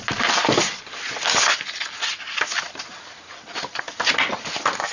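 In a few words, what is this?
plastic packaging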